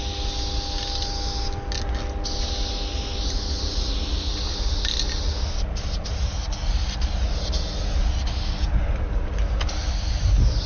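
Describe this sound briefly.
Aerosol spray-paint can hissing in long bursts with brief pauses as graffiti letters are sketched, over a steady low rumble.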